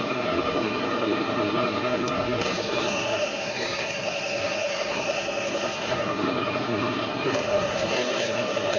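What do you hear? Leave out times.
Metal lathe running and turning an aluminium pulley with a carbide-insert tool: a steady machine whine with a hiss of cutting that comes and goes in two long passes.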